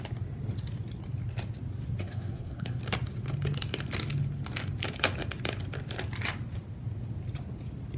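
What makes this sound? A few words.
paper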